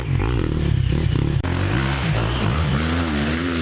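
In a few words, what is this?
dirt bike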